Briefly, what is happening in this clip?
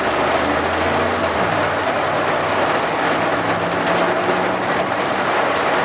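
Heavy rain beating steadily on a vehicle's windshield and roof, heard from inside the cab.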